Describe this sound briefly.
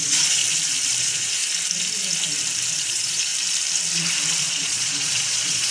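Masala-coated fish steaks shallow-frying in hot oil on a flat pan, a loud, steady sizzle as they are laid in.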